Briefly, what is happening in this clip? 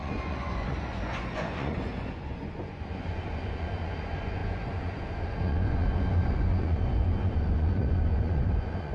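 Diesel-electric freight locomotives of a BNSF consist running past at close range.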